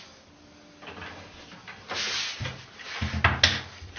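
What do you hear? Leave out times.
Knocks, thuds and clicks of a shower enclosure's glass door and frame being handled during fitting.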